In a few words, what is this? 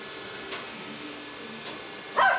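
dog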